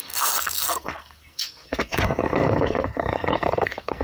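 Rustling, then rapid irregular clattering and knocking from a camera being handled and moved about. The clatter starts about two seconds in.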